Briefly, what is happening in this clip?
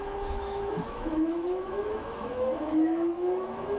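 Nankai Series 2000 electric train's Hitachi GTO-VVVF inverter and traction motors whining as the train accelerates. The pitch climbs in a series of glides that each drop back and climb again, the inverter stepping through its switching modes, over a steady running rumble that grows louder.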